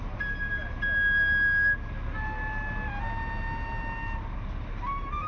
Worlds Worst Busker - The Mall, Central Park, New York, USA
A penny whistle player trying his luck in Central Park. Recorded with a Sound Devices Mix Pre 3 and 2 Beyer lavaliers.